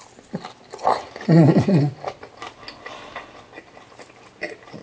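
Close-miked chewing of a mouthful of salad, with small wet mouth clicks throughout and a short hum from the eater about one and a half seconds in.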